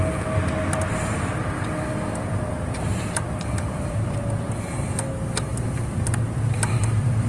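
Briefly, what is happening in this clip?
2008 BMW 750Li engine bay with the engine running.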